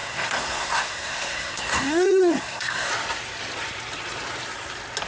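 Food sizzling as it fries in a pan, with a utensil clicking against the pan a few times as it is stirred. About two seconds in, one short call rises and falls in pitch.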